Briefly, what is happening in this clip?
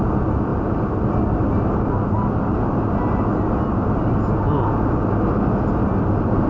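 Steady cabin noise of a Toyota Tacoma pickup at highway speed, heard through a dashcam: a constant low engine hum under tyre and road noise.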